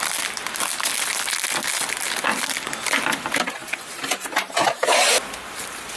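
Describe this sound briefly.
Cordless drill twisting steel wire into a new stove wick.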